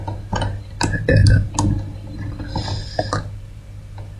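A few quiet computer mouse clicks, spaced irregularly, as faces of the model are selected in the CAD program.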